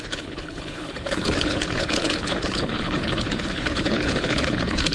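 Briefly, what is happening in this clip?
Hardtail mountain bike descending a dirt singletrack at speed: steady tyre and rushing-air noise with frequent clicks and rattles from the bike over bumps.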